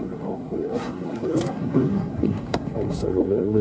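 Low, indistinct voices of people talking in the background, with a few sharp ticks scattered through.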